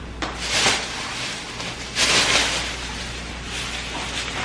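Thin plastic shopping bag rustling and crinkling as it is picked up and handled, in a few short bursts, the loudest near the end.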